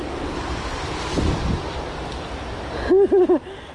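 Wind buffeting a handheld microphone in a steady rush, with a low thump about one and a half seconds in. Near the end a person's voice calls out briefly, the loudest sound.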